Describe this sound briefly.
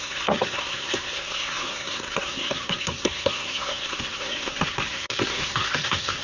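A metal spoon stirring chili sauce and lime juice in a small glass bowl. Scattered light clicks of spoon on glass and bowls sit over a steady hiss.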